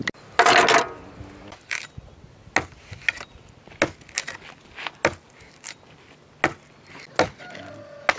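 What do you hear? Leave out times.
A hatchet chopping dry branches on a log.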